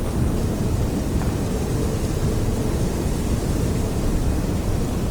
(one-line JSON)
{"title": "Berlin: Vermessungspunkt Friedel- / Pflügerstraße - Klangvermessung Kreuzkölln ::: 31.01.2012 ::: 02:37", "date": "2012-01-31 02:37:00", "latitude": "52.49", "longitude": "13.43", "altitude": "40", "timezone": "Europe/Berlin"}